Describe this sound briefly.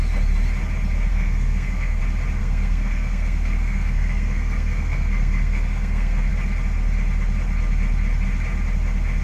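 Chevrolet CUCV M1008's 6.2-litre V8 diesel engine idling steadily, heard from inside the cab.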